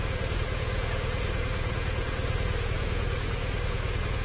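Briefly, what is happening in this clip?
A vehicle engine running steadily with a low, even hum, with no revving or change in speed.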